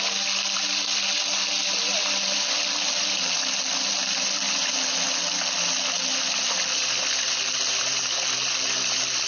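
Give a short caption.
Running water trickling and splashing in a steady, unbroken rush, with a low steady hum underneath.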